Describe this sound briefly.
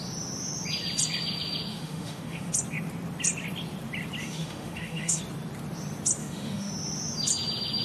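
High, bird-like chirps, tweets and short sharp ticks over a steady low hum.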